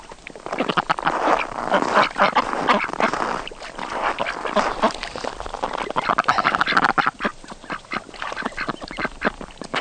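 A flock of domestic ducks quacking, many short calls overlapping one another.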